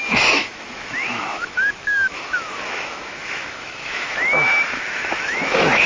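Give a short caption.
Birds give short whistled chirps that rise and level off, over a steady high hiss. Four loud, short bursts of noise break in.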